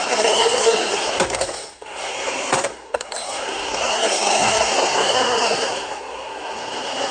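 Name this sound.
RC car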